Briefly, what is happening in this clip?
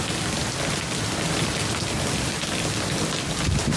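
A downpour of rain with small hail hitting the ground and surfaces: a steady hiss dotted with many sharp ticks from the pellets.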